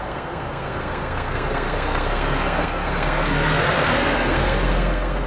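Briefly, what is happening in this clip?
Volkswagen Golf GTI, a turbocharged four-cylinder hatchback, driving at low speed on pavement.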